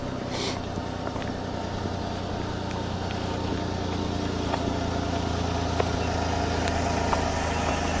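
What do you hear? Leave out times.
Truck engine idling steadily with a low hum, a few light clicks over it.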